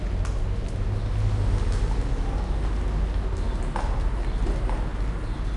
Light rain in a city backyard
Recorded from balcony of an old house in a city. Rain is dripping from the trees in the backyard.
Recorded in Basel, Switzerland.